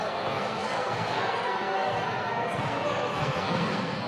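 Court and crowd sound of an indoor basketball game in play: a steady wash of crowd noise in the hall, with the ball and players' shoes on the court.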